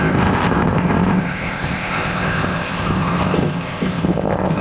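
Motorcycle engine running steadily as the bike rides along at a moderate pace, with a fast, even pulse in its hum.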